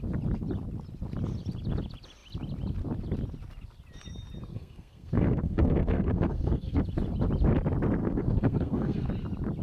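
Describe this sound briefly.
Hoofbeats of a saddled Nokota stallion moving around a dirt round pen on a lunge line, under loud low rumbling noise that drops away briefly a few times.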